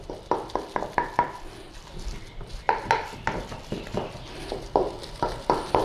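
Wooden spoon stirring and mashing a thick corned beef and mashed potato filling in a stainless steel bowl. It comes as irregular knocks and scrapes against the bowl, some with a short metallic ring.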